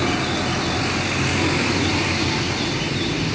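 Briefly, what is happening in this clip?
Street traffic.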